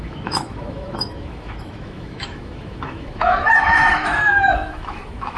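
A rooster crowing once, a single long call of about a second and a half midway through. A few light metallic clinks of small parts being handled are heard before and after it.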